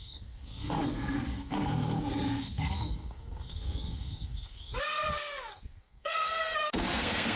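A lion roaring in rough bursts, then an elephant trumpeting twice, then a single loud gunshot near the end that rings on as it fades.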